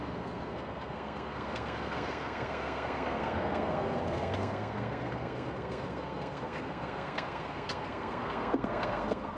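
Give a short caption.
A heavy truck engine idling steadily.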